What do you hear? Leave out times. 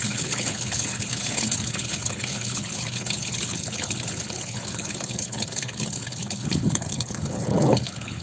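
Engine coolant pouring out of the engine block's open freeze plug hole and splashing down, a steady gush that eases toward a trickle as the block drains.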